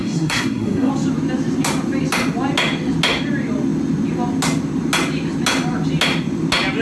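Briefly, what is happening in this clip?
Hand hammer striking hot mild steel on an anvil, drawing out a taper.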